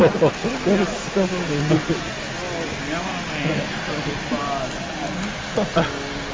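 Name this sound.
chemical fire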